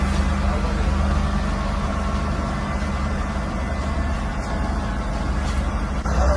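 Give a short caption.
Steady low hum of an engine running.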